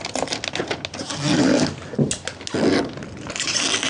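Tyvek tape being pulled off and its backing peeled and crumpled by hand: crinkly tearing and rustling with small clicks, in two longer stretches, one about one and a half seconds in and one near the end.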